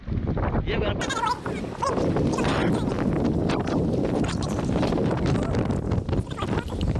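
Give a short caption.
Wind buffeting the microphone, with footsteps knocking on wooden steps and bridge planks.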